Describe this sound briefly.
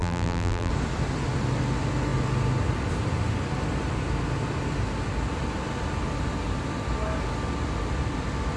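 Road traffic on a multi-lane city street: a steady rumble of cars running past, with a faint steady hum under it.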